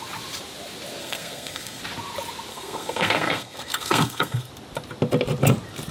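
Sharp plastic clicks and rattles as the clear weatherproof cover of an outdoor electrical outlet is flipped open and an extension cord plug is pushed into the socket. There are several separate clicks over the last four seconds, after a quiet start.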